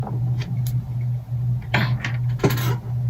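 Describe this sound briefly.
Light clicks and short rustles of small plastic dolls and their accessories being handled, scattered irregularly over a steady low hum.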